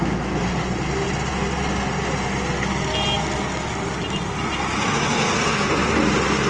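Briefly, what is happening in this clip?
Tata Hitachi hydraulic crawler excavator's diesel engine running steadily as it digs and heaps soil.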